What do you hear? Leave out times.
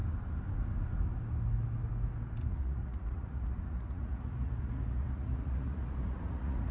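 Street ambience: a steady low rumble of road traffic.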